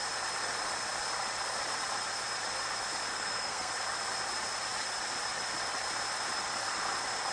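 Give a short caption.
Cessna 150's four-cylinder Continental O-200 engine idling, heard from inside the cabin as a steady, muffled drone.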